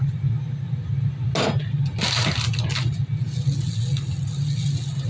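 A sharp glass clink about a second in, as of a glass jar knocked or set down on a table, then a short rustle of handling, over a steady low hum.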